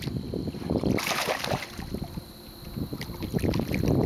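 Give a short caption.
A hooked largemouth bass thrashing and splashing at the surface as it is played in beside a small boat, with wind buffeting the microphone.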